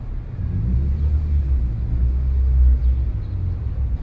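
Low rumble of a motor vehicle that swells over about three seconds and then eases off, like a car passing.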